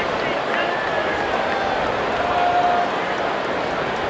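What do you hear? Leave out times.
Stadium crowd chatter at a steady level, with faint individual voices calling out now and then.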